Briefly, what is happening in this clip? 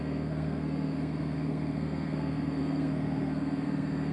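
Steady cabin noise inside a Boeing 787-8 Dreamliner while taxiing: engine hum and cabin air, with two steady low droning tones.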